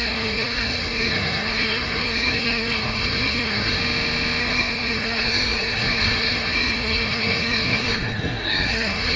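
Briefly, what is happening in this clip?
Electric motor and propeller of a GWS Slow Stick RC plane, heard up close from a camera carried on the plane. After a brief noise.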